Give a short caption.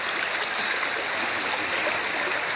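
Steady sound of flowing river water running over a shallow streambed.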